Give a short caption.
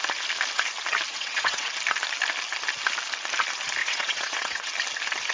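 Food sizzling and crackling in hot oil in a wok, with the scrape and clatter of stirring.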